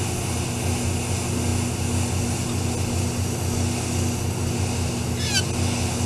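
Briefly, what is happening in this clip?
Steady hiss of an Iwata gravity-feed airbrush spraying paint through a stencil, over a low steady hum.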